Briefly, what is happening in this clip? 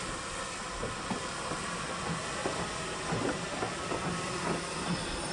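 Narrow-gauge NGG16 Garratt steam locomotive moving slowly: a steady hiss of steam, with wheels clicking over the rails and squealing at times.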